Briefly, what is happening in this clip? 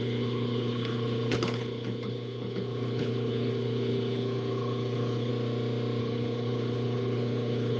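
Steady electric machine hum, an even low drone with a faint higher whine over it, from running shop machinery.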